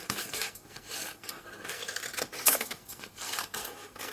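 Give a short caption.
Scissors cutting through thick cardstock in a run of irregular snips, with the card rubbing and rustling as it is turned, while wedges are cut from the scored flaps of a box base.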